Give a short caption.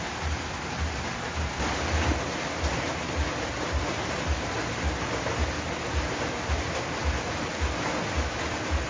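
A cleaver chopping chayote and yardlong beans on a plastic cutting board, with many quick, irregular low thuds, over a steady rushing noise.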